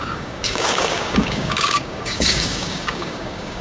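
A southern broadsword (nandao) swishing through the air in a few quick, sharp cuts, with a short thud of a foot landing on the competition carpet between them.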